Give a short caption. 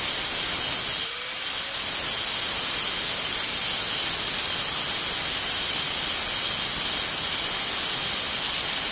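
An electric handheld power tool runs under load, cutting or grinding, with a loud steady high whine.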